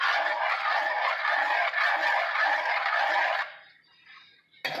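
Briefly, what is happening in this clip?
Metal ladle stirring and scraping gandules in sofrito around an aluminium pot on high heat.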